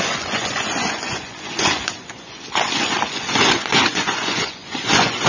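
A woven plastic sack rustling and crinkling in short, irregular bursts as it is handled and held open.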